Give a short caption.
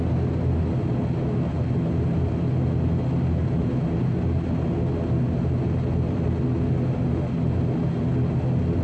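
ATR 72-600's Pratt & Whitney PW127 turboprop engines and propellers running steadily, heard from inside the cabin as a drone of several low steady tones.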